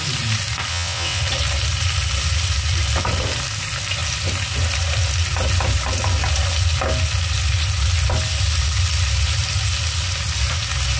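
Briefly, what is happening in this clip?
Ground-pork hamburger patties sizzling steadily in a frying pan, with a few sharp clicks of a plastic spatula against the pan as the patties are turned and moved.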